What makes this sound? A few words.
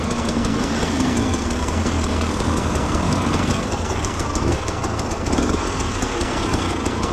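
motorcycle engine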